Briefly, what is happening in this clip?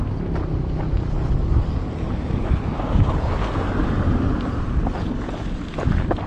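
Wind buffeting the microphone in a dense, gusty low rumble, with a few scattered light taps.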